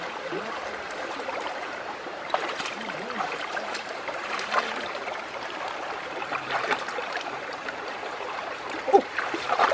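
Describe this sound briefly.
Shallow stream running and gurgling over rocks.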